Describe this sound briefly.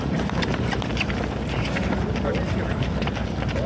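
Runners' footsteps patter on asphalt while people call out at intervals.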